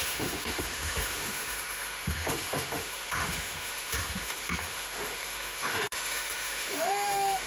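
Chicken thighs and vegetables sizzling steadily in a frying pan, with a wooden spatula scraping and knocking against the pan as they are stirred.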